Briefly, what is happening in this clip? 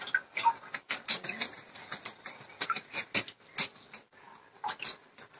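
Soft wet squelching, patting and clicking of a ball of fresh butter being squeezed between bare hands to press out the buttermilk, with drips falling back into the pot.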